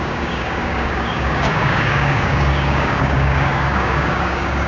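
A road vehicle passing, its engine noise swelling and then fading, with a single sharp click about one and a half seconds in.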